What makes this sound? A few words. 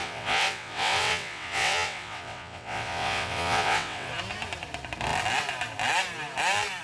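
chainsaw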